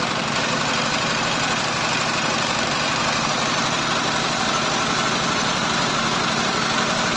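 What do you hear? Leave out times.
Small stationary engine running at a steady speed, driving a dough extruder that pushes out strands of jhuri dough. The sound is an even, unchanging hum with a fast pulse underneath.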